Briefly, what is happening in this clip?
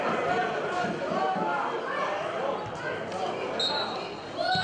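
Players shouting and calling to each other on a football pitch, with the thud of the ball being kicked.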